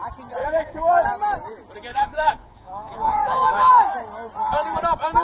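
Indistinct, overlapping voices of players and spectators calling out on a football pitch, with no clear words.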